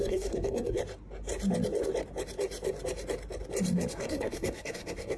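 The edge of a plastic card scraping the scratch-off coating from a paper lottery ticket in quick back-and-forth strokes, several a second, with a brief pause a little after a second in.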